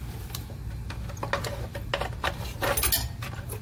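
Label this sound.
manifold gauges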